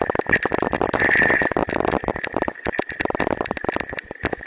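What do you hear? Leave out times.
Bicycle ride over a muddy, rutted dirt track: tyres rolling through mud and gravel under constant rattling and knocking, with a thin steady high tone throughout.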